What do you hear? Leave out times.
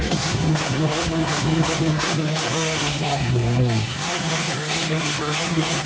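Car and motorcycle engines revving in dense, slow-moving traffic, heard close by from a car window.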